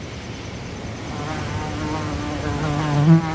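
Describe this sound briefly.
A flying insect buzzing close around, its drone wavering up and down in pitch and loudness as it passes.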